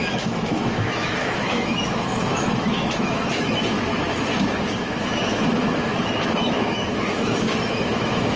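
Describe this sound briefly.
Running noise in the open gangway between two Taiwan Railways Chu-Kuang Express passenger carriages on the move: loud, steady wheel-and-rail noise with a dense clatter of clicks and rattles throughout.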